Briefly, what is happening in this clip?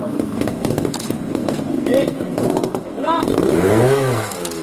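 Trials motorcycle engines revving in short blips that rise and fall as riders climb rock steps.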